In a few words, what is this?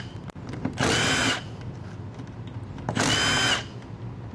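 power drill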